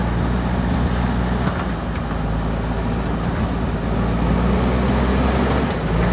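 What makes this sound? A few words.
backhoe loader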